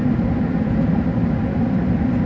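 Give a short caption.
Airbus A380 cabin noise in flight on approach, heard from a window seat over the wing: a steady low roar of engines and rushing air, with a few faint steady whining tones above it.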